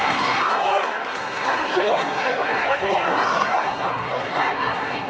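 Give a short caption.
Basketball being played in a gym hall: a ball bouncing on the hardwood floor and steady shouting and chatter from players, coaches and spectators.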